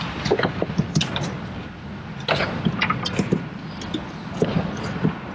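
Choppy water slapping and splashing irregularly against a small fishing boat's hull, over a steady low rumble.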